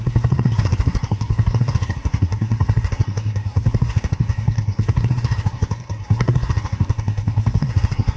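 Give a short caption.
Old Royal Enfield Bullet single-cylinder four-stroke engine running on its stand.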